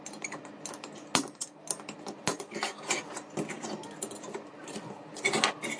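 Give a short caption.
Metal cooling fins of a microwave-oven magnetron clinking and scraping as they are handled and pried apart with a screwdriver: irregular metallic clicks and taps.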